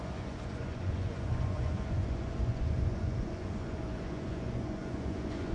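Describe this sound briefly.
Boeing 747-8's four GEnx turbofans running at taxi power.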